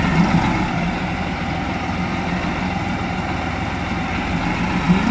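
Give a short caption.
Deutz-Fahr 5080D tractor engine running steadily while the tractor works its front loader in a manure heap.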